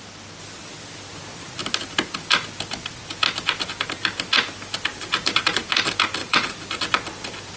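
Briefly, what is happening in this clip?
Irregular run of sharp little clicks and scratches from a fine metal tool tip working at the corroded traces of a TV's COF flex cable, clearing the damage left by water.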